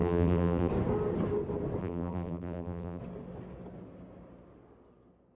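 Diesel switcher locomotive and train passing close by, engine running and wheels clicking on the rails. The sound fades steadily away to silence near the end.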